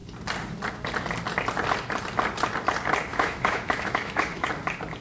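A short round of audience applause, starting about half a second in and stopping just before the end, with individual claps standing out.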